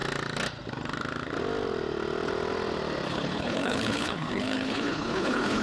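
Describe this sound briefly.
Beta RR 450 enduro motorcycle's four-stroke single-cylinder engine revving up and down under way on a dirt trail, with knocks and rattles as the bike goes over bumps.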